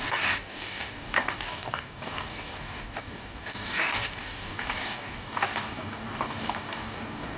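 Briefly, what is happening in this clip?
Comic book pages being turned by hand.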